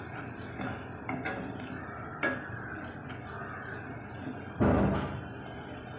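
Wooden spatula stirring onions frying in oil in an aluminium pressure cooker, knocking and scraping against the pot over a steady low sizzle, with a louder knock about five seconds in.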